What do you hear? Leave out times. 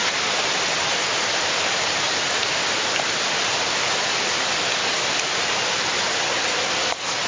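Steady rushing of a nearby stream or waterfall, with a few short light clinks of a spoon against metal camp pots.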